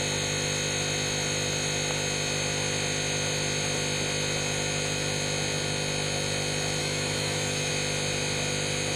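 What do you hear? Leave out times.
Steady electrical hum with a stack of even overtones and a thin high whine above it.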